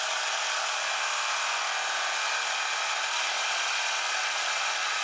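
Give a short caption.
Electric carving knife running steadily, its serrated blades sawing back and forth through a cooked beef roast.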